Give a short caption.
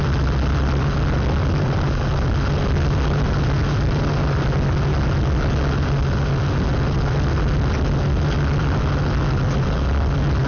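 Yuneec Q500+ quadcopter's rotors hovering: a loud, steady hum with a low drone, picked up close by the aircraft's own camera microphone.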